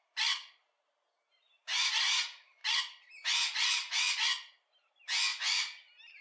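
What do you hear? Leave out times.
Parrot screeching.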